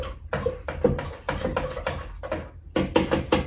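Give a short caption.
A spoon stirring fertiliser into a gallon of water in a plastic container, knocking and clicking against the sides in a fast, irregular run of taps.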